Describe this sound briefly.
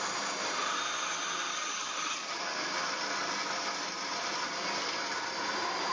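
Powerplus X180 benchtop band saw running steadily with a faint motor whine, its blade cutting thin strips of wood fed along the fence.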